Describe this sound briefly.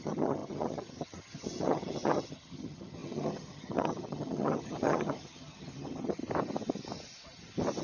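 Narrow-gauge steam locomotive working slowly into the station, with irregular exhaust beats over a steady hiss of steam.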